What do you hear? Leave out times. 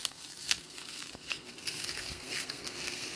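Black plastic packaging crinkling and crackling as hands pull and tear at it to open the parcel, with many short sharp crackles scattered throughout.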